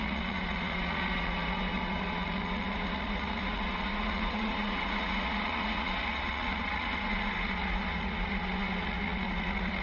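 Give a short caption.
Shifter kart's two-stroke racing engine running hard at high revs, its note held nearly steady for a long stretch.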